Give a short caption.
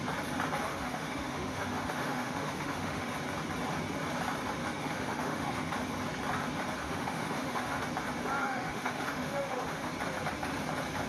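Lottery draw machine running: a steady motor with plastic balls rattling and clicking as they tumble inside its clear drum.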